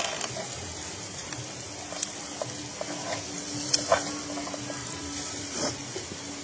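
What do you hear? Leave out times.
Meat sizzling on a barbecue grill: a steady hiss with scattered sharp pops and clicks.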